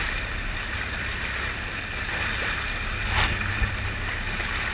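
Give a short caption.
Steady wash of water and wind noise on a game-fishing boat at sea, with a low rumble underneath.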